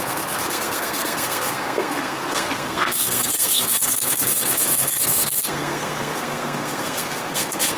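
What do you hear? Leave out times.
Rapid scrubbing strokes of a small hand-held whetstone piece rubbed back and forth over the flat of a Tosa-style kitchen knife's blade, polishing away the sharpening scratches.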